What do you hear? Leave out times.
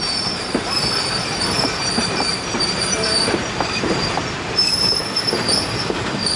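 Wheels of slow-moving passenger cars squealing against the rails on a curve, a steady high squeal that wavers in pitch and strength, over the rolling rumble of the cars.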